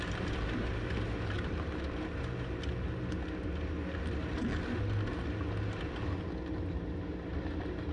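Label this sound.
rain and wind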